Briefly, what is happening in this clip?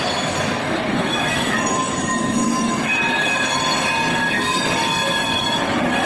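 Freight train of covered hopper wagons passing, its wheels squealing. Several high squealing tones come and go and overlap, over the steady rumble and rattle of the rolling wagons.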